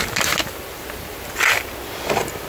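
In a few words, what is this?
plastic bag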